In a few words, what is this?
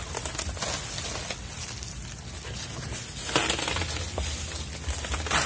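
leaves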